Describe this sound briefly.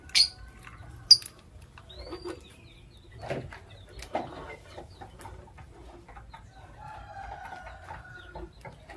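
Pair of blue lovebirds calling.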